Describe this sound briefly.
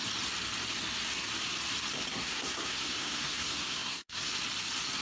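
Beef steak slices sizzling steadily in a pan as the boiling water they were cooked in steams off and they fry in the fat.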